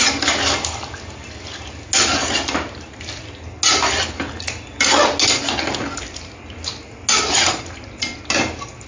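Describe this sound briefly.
Metal spatula stirring and scraping chicken curry frying in a metal kadhai, with repeated clattering strokes against the pan over sizzling.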